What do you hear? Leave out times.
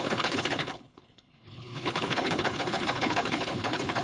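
Electric sewing machine stitching through fabric in three runs with short pauses between them, each run picking up speed as it starts.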